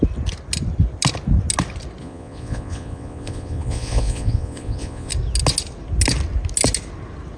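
Lumps of charcoal clinking against each other and against metal tongs as they are picked up and stacked: two sharp clinks about a second in, then three more close together near the end.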